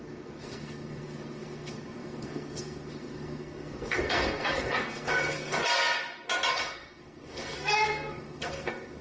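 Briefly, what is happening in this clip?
Steel jack stand being handled and adjusted: a series of metallic clanks and knocks with a ringing tone.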